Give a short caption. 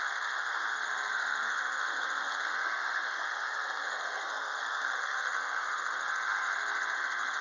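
Steady, even hiss of outdoor background noise with no distinct events, slowly growing louder.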